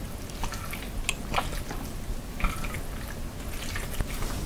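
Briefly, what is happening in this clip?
Chopsticks mixing sticky, sauce-coated Chinese glass noodles (dangmyeon) with jajang sauce and sliced cheongyang chillies in a glass bowl: irregular wet squelches and small sharp clicks.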